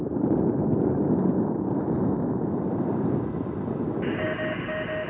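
Wind rushing over the microphone of a weather-balloon payload camera as it falls under its parachute. About four seconds in, a rapid beeping joins it, about four beeps a second.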